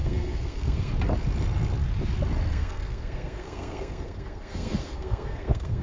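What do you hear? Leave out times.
Dirt jump bike riding fast over an asphalt pump track: tyres rolling and rushing wind on the camera microphone, swelling and easing repeatedly. A faint steady hum and a few light ticks sit under the noise.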